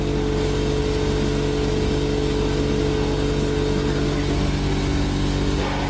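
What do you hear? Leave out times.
Hammer-mill pulverizer driven by a belt from an electric motor, running steadily with a constant multi-tone hum while turmeric is fed into its hopper and ground.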